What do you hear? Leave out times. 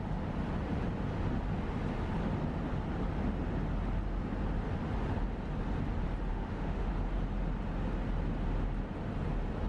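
Steady low rumble of a car's tyres and engine cruising through a road tunnel, heard from inside the cabin.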